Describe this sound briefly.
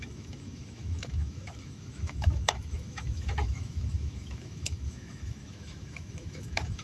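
Outdoor night ambience during a storm: an uneven low rumble that rises and falls, with scattered sharp ticks and clicks, a few short high chirps and a faint steady high tone.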